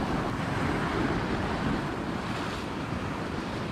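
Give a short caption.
Sea waves washing and breaking against a rocky shore, a steady rush of surf, with wind buffeting the microphone.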